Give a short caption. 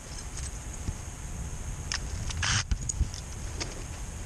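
Clicks and clinks of small metal parts and tools handled on a workbench during valve body reassembly.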